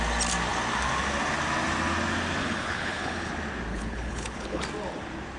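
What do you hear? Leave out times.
A car's engine and tyres on the paved square.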